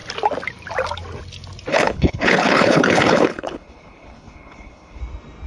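Water sloshing and splashing as a hand swishes through soapy water in a plastic tub, in irregular bursts that are loudest midway and stop abruptly about three and a half seconds in. After that, only a faint background with a steady high tone remains.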